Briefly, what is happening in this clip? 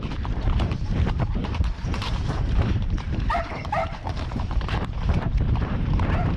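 Horse galloping on a dry dirt track, hoofbeats under heavy wind rumble on the rider's head-mounted camera microphone.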